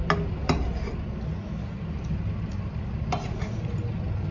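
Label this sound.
machine hum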